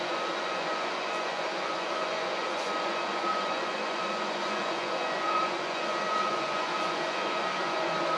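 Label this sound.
jet engine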